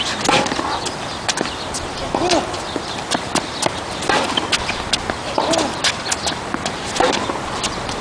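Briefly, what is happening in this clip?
Tennis balls struck by rackets in a rally.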